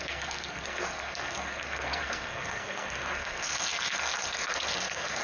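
Batagor dough frying in hot oil in a wok: a steady sizzle with many small pops. It grows louder about three and a half seconds in, as more pieces go into the oil.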